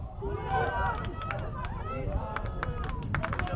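Footballers calling and shouting to each other on the pitch over a steady low rumble, with a run of sharp clicks or knocks in the last second and a half.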